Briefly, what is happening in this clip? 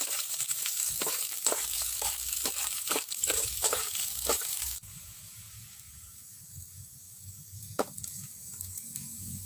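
Chopped ingredients hit hot oil in an aluminium pot and sizzle loudly.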